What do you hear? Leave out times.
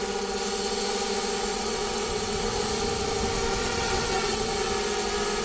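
Multirotor drone's electric motors and propellers whining steadily, heard from the camera mounted on the craft, the pitch wavering slightly as the throttle shifts.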